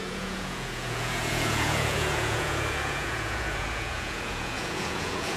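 Road traffic: a motor vehicle's engine running close by, getting louder about a second in and then holding steady, with tyre hiss on the wet road.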